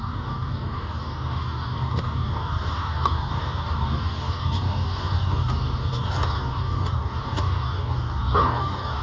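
Rabbit digging at a corrugated cardboard scratcher: scattered light clicks and crackles of cardboard, then one louder scrape near the end. Under them runs a steady low rumble, all muffled by a camera case.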